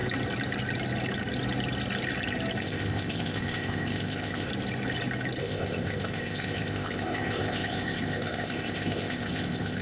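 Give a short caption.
Aquarium water bubbling and trickling steadily, with many tiny pops from a stream of air bubbles, and a faint low steady hum underneath.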